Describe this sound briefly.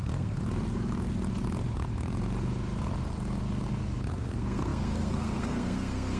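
Kawasaki Brute Force 750 ATV's V-twin engine running steadily under way, its pitch shifting slightly with the throttle, with a few brief knocks.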